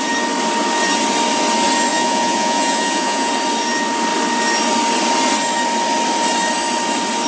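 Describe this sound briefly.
CNC router spindle cutting a wooden block: a steady high whine over the noise of the cut.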